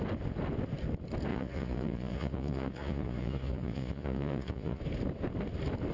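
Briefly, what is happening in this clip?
Steady wind rumble buffeting the camera's microphone as a mountain bike rides fast down a gravel road, mixed with the rumble of the tyres on the gravel.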